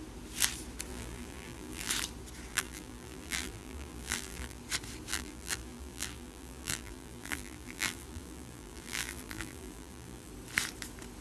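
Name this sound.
squishy toy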